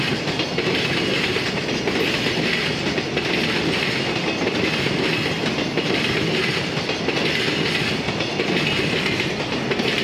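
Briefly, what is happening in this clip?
JR Freight container train, led by an EF210 electric locomotive, passing close by: a steady rumble of steel wheels on rail with repeated clickety-clack as the container wagons' wheels cross the rail joints.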